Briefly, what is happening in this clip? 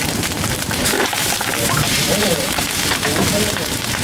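Rice, egg and masala sizzling on a large flat metal griddle, with a metal spatula scraping and tapping across the griddle as the pulao is stirred and chopped: a steady hiss dotted with many small clicks.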